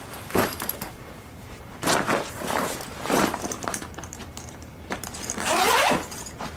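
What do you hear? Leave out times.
Black nylon duffel bag being packed by hand: several short rustles of fabric and clothing as things are pushed in.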